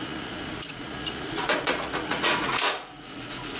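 Metal tools clinking against each other and the metal tub as they are handled in the water of an electrolysis tank. There are a few sharp clinks, then a quicker run of knocks ending in a louder clatter about two and a half seconds in, over a steady low hum.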